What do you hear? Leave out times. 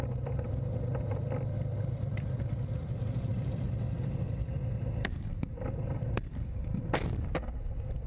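Tank engine running with a loud, steady low drone, close to the camera on the tank's hull.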